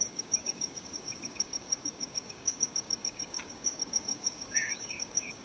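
Cricket chirping in a steady, rapid pulse, about six chirps a second, faint.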